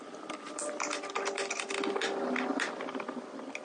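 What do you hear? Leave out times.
Hand screwdriver backing small screws out of the back of a wooden shadow-box frame.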